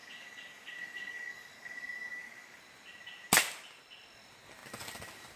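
A single sharp gunshot about three and a half seconds in, fired at a bird roosting in the foliage at night, over steady high-pitched insect chirring.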